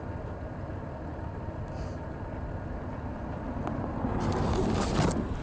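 Road traffic going by, with a vehicle getting louder from about three and a half seconds in, then rubbing and bumping on the microphone near the end as the camera is handled.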